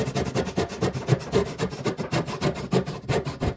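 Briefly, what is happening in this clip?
Back saw cutting by hand into a softwood post, rapid rasping strokes sawing dovetails.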